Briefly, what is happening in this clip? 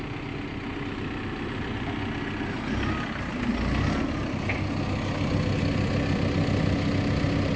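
Cat 430F2 backhoe loader's diesel engine running steadily while the backhoe arm and bucket are worked, its note shifting slightly as the hydraulics take load.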